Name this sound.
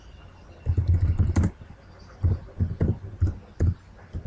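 keyboard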